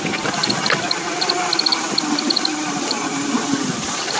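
Electric scooter running slowly, its motor giving a faint wavering whine, with a sharp click about a second in and light repeated ticking.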